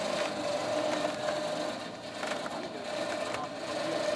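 Wooden-spoked, iron-tired wheels of a Napoleon field cannon being pushed along a wooden plank platform: a rumbling, creaking wood-and-metal noise with a few sharp knocks, over a steady hum that runs throughout.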